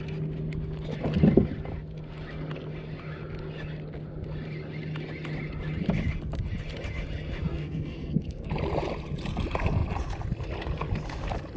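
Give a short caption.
Water sloshing and gurgling against a plastic fishing kayak's hull, with scattered knocks and clicks from gear being handled, over a steady low hum.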